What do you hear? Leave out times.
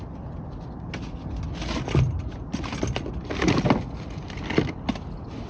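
Rustling with a scatter of knocks and clinks, as gear is handled in a collapsible fabric bin.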